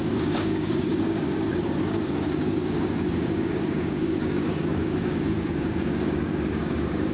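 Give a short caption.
Drag-racing motorcycle engine running steadily.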